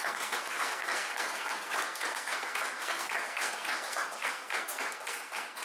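A roomful of people applauding, many hands clapping at once.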